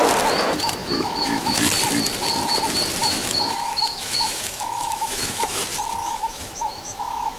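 A bird calling in the background, a run of short, even, whistled notes repeated a few times a second, over faint outdoor ambience.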